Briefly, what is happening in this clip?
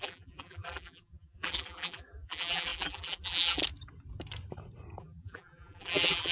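Irregular scraping and crunching movement noises of a climber on a via ferrata: about a dozen short scrapes spread unevenly.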